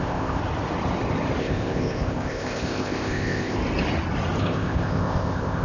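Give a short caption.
Wind buffeting the microphone, a steady rumbling hiss, over road traffic.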